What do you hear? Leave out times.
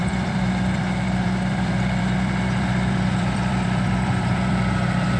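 Tractor diesel engine running steadily while powering a trailed chana harvester, with the harvester's machinery whirring along with it; the sound grows gradually louder.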